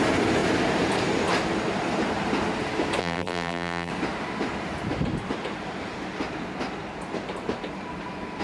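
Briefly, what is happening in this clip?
Newag Impuls EN79 electric multiple unit pulling away and passing: its electric drive whine rises in pitch as it accelerates.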